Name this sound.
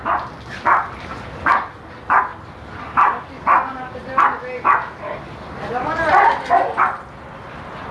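dog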